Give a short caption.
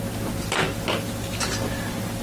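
A few light clicks and taps over a steady low hum.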